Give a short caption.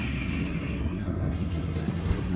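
Freight train's boxcars rolling past close by: steady noise of steel wheels on the rails.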